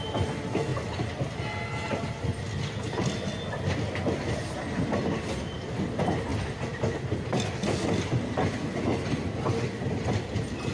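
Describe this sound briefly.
Coach wheels of the 14206 Delhi–Faizabad Express clattering over rail joints and points, heard on board, over a steady running rumble. The clicks come thick and irregular.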